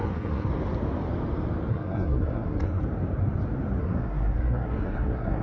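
Street traffic at an intersection: cars passing and turning, a steady rush of tyres and engines, with a low rumble swelling a little after four seconds in.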